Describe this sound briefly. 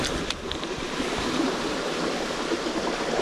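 Water of a shallow forest stream running steadily over the shallows.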